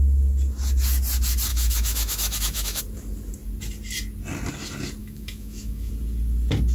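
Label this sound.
sponge wiping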